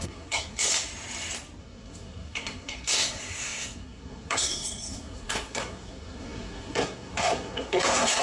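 Sharp metallic clinks and clanks from a steel automatic-transmission flexplate and its bolts being worked off a Ford 390 FE V8's crankshaft and set down on a concrete floor. The knocks come singly, several seconds apart, then bunch together near the end.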